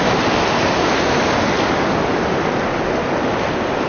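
Ocean surf washing in over a sandy beach: a steady rush of breaking waves and foamy wash.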